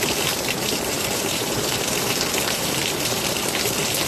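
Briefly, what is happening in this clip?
Steady rain: a dense, even patter of drops over a constant rushing hiss, unchanging throughout.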